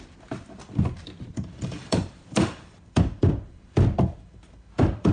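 Tesla Model S interior door trim panel being pressed and knocked into place by hand, its plastic trim clips snapping into the door: a series of sharp knocks and snaps, most of them in the second half.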